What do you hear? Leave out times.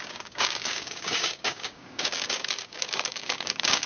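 Clear plastic bags crinkling as bagged plastic model-kit runners are handled and shifted, with sharp clicks and rattles of the hard plastic parts. The noise comes in stretches with a few short pauses.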